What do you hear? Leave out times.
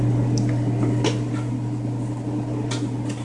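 A small motor hums steadily, with a few light clicks and taps from the needle, syringe and glass vial being handled.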